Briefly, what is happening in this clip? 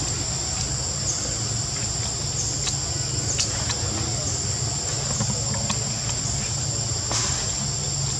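Steady high-pitched chorus of insects droning without a break, over a low steady rumble, with a few faint clicks.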